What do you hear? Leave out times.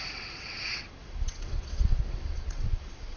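Computer mouse clicks and keyboard keystrokes, faint.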